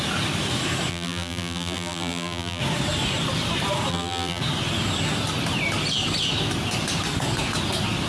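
Steady background noise with a few faint bird calls about six seconds in. Soft clicks near the end as hands rub coarse salt into boiled pork belly skin.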